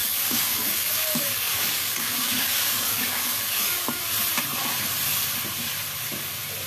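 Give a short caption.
Water just poured into a hot kadai of frying onion, cabbage, tomato and kidney beans sizzles with a steady steamy hiss that slowly dies down.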